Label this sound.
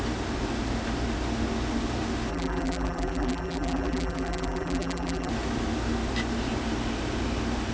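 room hum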